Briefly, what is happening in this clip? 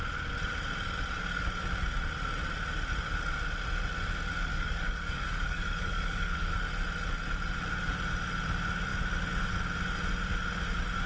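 Cruiser motorcycle engine running steadily at road speed, heard from the rider's seat over a heavy low wind rumble on the microphone.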